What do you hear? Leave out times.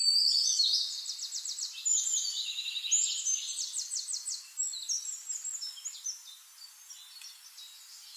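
Birds singing in bursts of high chirping phrases and fast trills.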